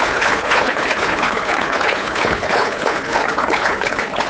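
Audience applauding, the clapping slowly fading.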